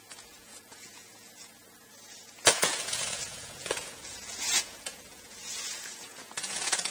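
A Mathews Heli-M compound bow is shot about two and a half seconds in, giving a single sharp snap of the string. Rustling and a few lighter clicks and scuffs follow.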